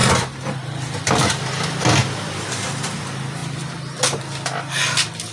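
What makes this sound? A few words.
thump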